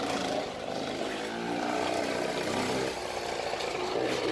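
Small motocross dirt bike engine running at low revs, with a louder burst near the end.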